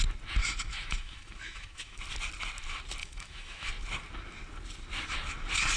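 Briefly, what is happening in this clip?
Ice axe and crampons crunching and scraping into steep, firm snow during a climb.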